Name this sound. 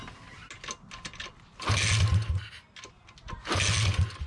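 motorcycle kickstarter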